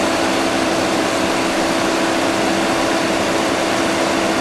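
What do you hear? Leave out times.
A ventilation fan running steadily: a hum of a few steady tones over an even hiss.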